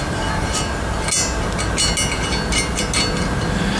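Light metallic clicks and clinks, about six in all, the loudest a little over a second in, as a metal EGT probe is slid down into its compression fitting on an exhaust manifold.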